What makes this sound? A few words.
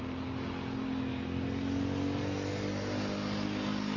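engine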